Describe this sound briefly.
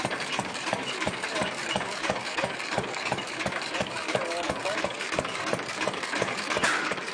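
Antique stationary flywheel gas engine running steadily, an even, rapid train of sharp exhaust beats. The small three-horsepower engine is a continuous-run type, firing on every cycle rather than hitting and missing.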